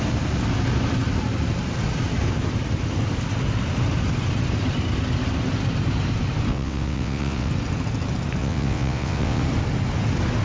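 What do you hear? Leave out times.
A long procession of motorcycles, a mix of sport bikes and cruisers, riding past one after another, their engines running steadily in an unbroken stream of engine noise.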